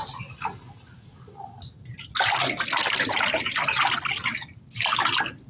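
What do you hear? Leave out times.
Water splashing and sloshing in a bowl in the kitchen sink as pickled mustard greens are rinsed by hand.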